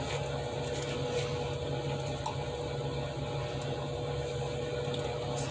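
Thick metallic gold acrylic pouring paint squeezed from its squeeze bottle into a plastic cup: a faint squish, a couple of soft clicks, over a low steady room hum.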